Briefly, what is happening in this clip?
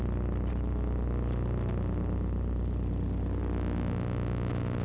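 FPV quadcopter's motors and propellers, a loud, steady hum with slight shifts in pitch, carried over the analog video link.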